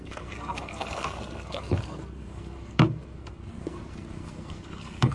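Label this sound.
canoe paddle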